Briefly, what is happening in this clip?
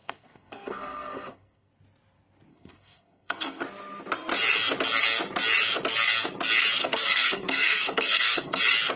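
Epson LQ-300+II 24-pin dot-matrix printer printing.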